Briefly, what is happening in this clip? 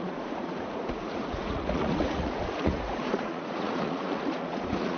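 Fast creek water rushing and splashing around a kayak running a stretch of riffles, with paddle strokes in the water and wind buffeting the microphone.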